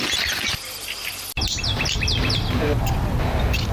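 Birds chirping in short falling chirps that come in quick runs, over a steady low rumble.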